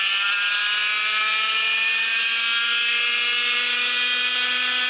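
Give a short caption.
Vortex MiniRok 60 cc two-stroke kart engine at full throttle, its pitch climbing steadily as the kart gains speed down a straight.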